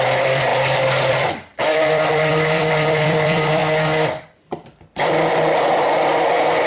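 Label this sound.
immersion blender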